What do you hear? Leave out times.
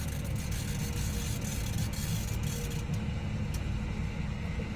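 Fishing boat's engine running steadily with a deep, even rumble.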